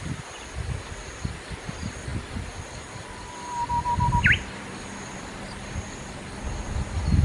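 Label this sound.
songbird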